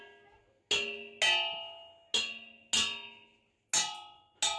Hitting saucepans of different sizes with a wooden spoon. Raw audio, no edits. May be background noise.